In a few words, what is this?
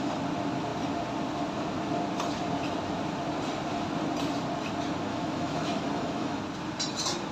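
ladle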